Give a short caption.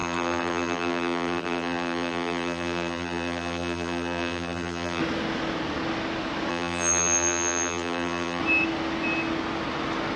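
Road traffic on a busy street: a steady rush of passing vehicles.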